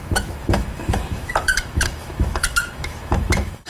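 Dry-erase marker writing on a whiteboard: irregular taps and strokes with several short squeaks.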